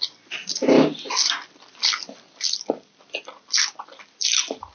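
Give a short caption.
Close-up eating sounds: a person biting and chewing crunchy food, a quick irregular string of crisp crunches and mouth sounds throughout.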